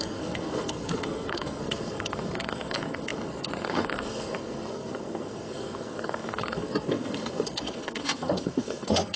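Car idling steadily just after parking, heard from inside the cabin, with scattered light clicks and taps; a louder knock near the end.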